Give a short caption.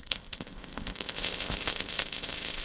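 Sponge squeezed and rubbed close to a microphone.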